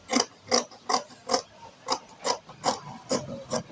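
Large dressmaker's shears cutting through Ankara print fabric, a steady run of crisp snips about two to three a second.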